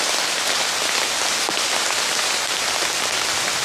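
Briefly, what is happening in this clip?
Steady rain pattering on wet leaf litter, with scattered sharper drops striking close by.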